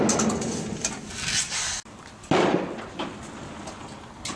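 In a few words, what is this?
shotgun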